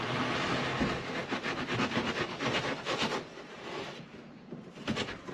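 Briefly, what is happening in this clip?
Hand knife cutting through fiberglass ductboard, deepening an inch-deep cut around the edge to shape a male end.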